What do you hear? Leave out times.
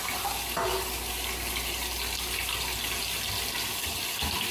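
Kitchen tap running into the sink while dishes are washed by hand, with occasional clinks and knocks of dishes.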